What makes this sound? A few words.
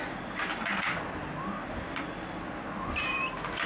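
cockatiel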